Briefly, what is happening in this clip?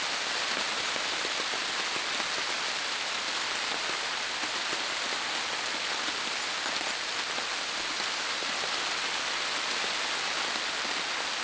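Steady heavy rain falling, a dense even hiss of drops.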